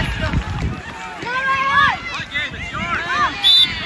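Overlapping distant voices of spectators and young players calling out across an open field, with a low rumble in the first second.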